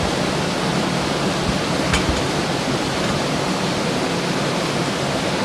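Steady, even hiss of background noise, with a single sharp click a little over one and a half seconds in.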